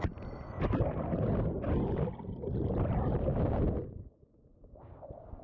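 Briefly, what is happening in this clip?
Whitewater rapid rushing and churning around a kayak, heard close up from the paddler's camera.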